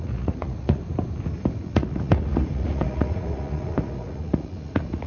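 Aerial fireworks shells bursting in a rapid, irregular string of bangs, about two to three a second, over a continuous low rumble of overlapping booms. The sharpest reports come a little over one and a half seconds in.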